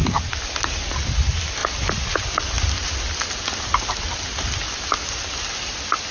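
Wooden spatula stirring food in a small metal frying pan over campfire coals: scattered short knocks and taps against the pan, with a quick run of four about one and a half seconds in, over a low wind rumble on the microphone.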